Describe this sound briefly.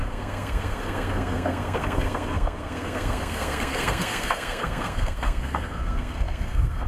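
Dump truck tipping a load of broken rock: rocks clattering and rumbling as they slide out of the rising bed, over the truck's engine. Heavy wind buffets the microphone throughout.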